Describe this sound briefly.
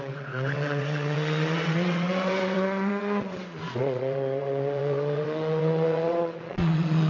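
Ford Fiesta ST rally car's four-cylinder engine revving hard, its pitch climbing again and again and dropping sharply between climbs as the car accelerates, shifts and brakes around a tight course.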